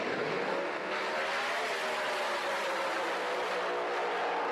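V8 drag racing car at full throttle, launching off the line and accelerating down the strip. Its pitch climbs over the first two seconds, then slowly falls as the car pulls away.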